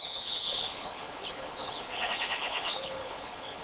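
A goat bleating faintly about two seconds in, a short wavering call. A high shrill buzz is loudest at the start.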